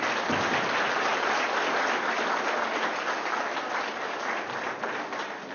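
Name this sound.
applause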